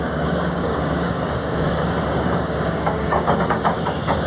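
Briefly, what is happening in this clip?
Link-Belt 210 LX hydraulic excavator running.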